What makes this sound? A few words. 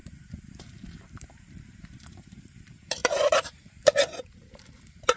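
spoon and pot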